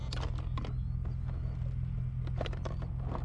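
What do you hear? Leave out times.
Scattered plastic clicks and rattles from hands working an RC monster truck's body and clips.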